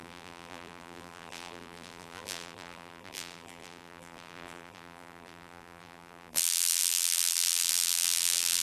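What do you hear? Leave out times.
Air suspension letting out compressed air as the car lowers.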